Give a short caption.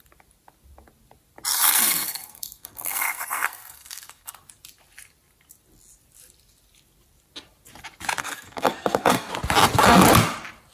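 Close handling of slime-filled latex balloons over a glass bowl: rubber rubbed and snipped with scissors and slime squeezed out into the bowl, in separate bursts of rustling and tearing-like noise with quiet gaps between.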